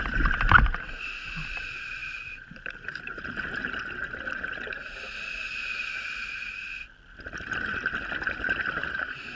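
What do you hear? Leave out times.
Scuba regulator breathing heard underwater.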